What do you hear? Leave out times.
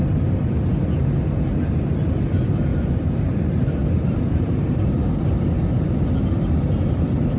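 Steady cabin noise inside a jet airliner on its landing approach: the engines and the rush of air heard through the fuselage as a loud, even low rumble.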